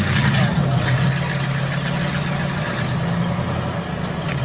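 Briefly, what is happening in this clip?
Lifted old pickup truck's engine running while the truck sits stuck in a mud pit, its pitch stepping up and down a little as the throttle is worked.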